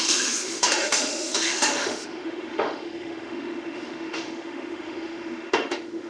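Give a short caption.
Diced onions sizzling in hot oil in a stainless steel pot, stirred with a metal spoon that scrapes and clinks against the pot.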